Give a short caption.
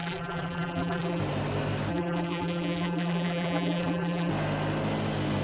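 Simplicity 6216 garden tractor's engine running steadily while it mows tall clover and weeds.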